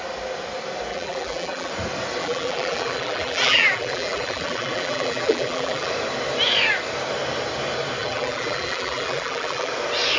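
A very young kitten mewing four times, short high cries that fall in pitch, spread a few seconds apart. A hair dryer runs steadily underneath.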